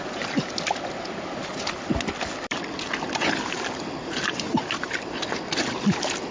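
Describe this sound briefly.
Wet mud squelching and muddy water sloshing and splashing as hands dig and scoop in a flooded hole, with many short slaps and knocks scattered through.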